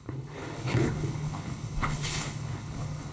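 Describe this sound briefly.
Plastic Play-Doh toy parts being handled: a few light clicks and knocks.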